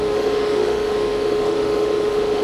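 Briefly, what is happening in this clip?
Steady electrical machine hum from the running induction-heater bench equipment, with a few sharp clicks and knocks.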